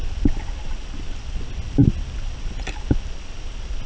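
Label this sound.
underwater diving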